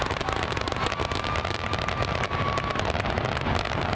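Aerial fireworks in a finale barrage: many shells bursting in rapid, overlapping bangs and crackles with no break.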